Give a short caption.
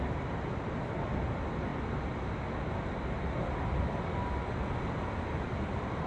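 Blizzard wind blowing steadily, with a low rumble of wind buffeting the microphone.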